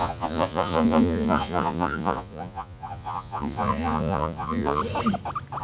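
Guinea pig squeaking close to the microphone: a fast run of short squeaky notes, several a second, with a brief lull about two and a half seconds in.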